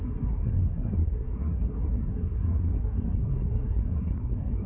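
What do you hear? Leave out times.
Steady low rumble of a car driving on the road, the engine and tyre noise heard from inside the cabin.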